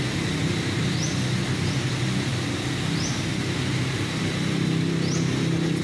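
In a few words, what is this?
traffic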